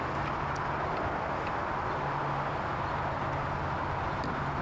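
Steady outdoor background noise with a low hum underneath and a few faint ticks.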